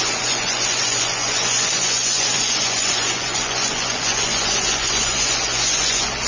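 Tinsel garland rustling as it is handled and wound onto a wire ring: a continuous high, hiss-like crinkle with small irregular swells.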